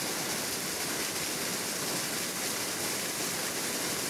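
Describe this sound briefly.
A large waterfall cascading down a limestone cliff in several steps: a steady, loud rush of falling water and spray.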